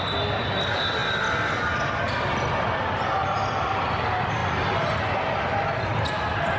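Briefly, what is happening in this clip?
Basketball being dribbled and bouncing on a hardwood court, with sneakers squeaking on the floor and indistinct voices of players and onlookers, all echoing in a large gym.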